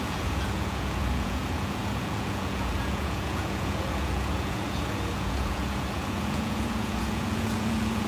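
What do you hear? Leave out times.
Steady low background hum and rumble.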